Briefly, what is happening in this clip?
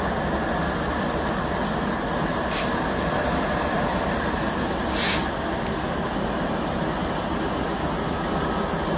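Two diesel-electric freight locomotives, an EMD SD70ACe-T4 and a GE AC44CW, passing at the head of a train: a steady diesel engine and rail rumble.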